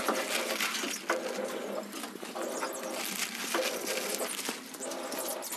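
Polythene sheet crinkling and rustling as it is pulled out of a cage floor, with scattered crackles and loose seed husks shifting on the plastic.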